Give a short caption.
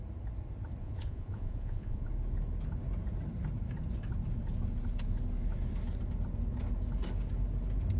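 Steady low rumble of a car driving, heard from inside the cabin.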